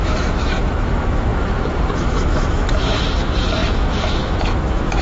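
A spoon scraping and clinking inside a metal camping pot in a run of short strokes, over a steady low rumble.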